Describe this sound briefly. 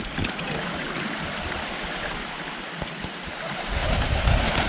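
A flock of domestic pigeons flying in close and landing.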